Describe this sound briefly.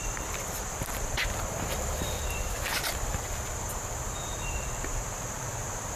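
Steady high insect buzz, with faint short chirps and a low steady rumble underneath.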